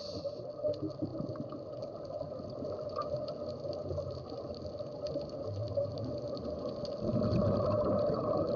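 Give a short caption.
Scuba diver breathing through a regulator underwater.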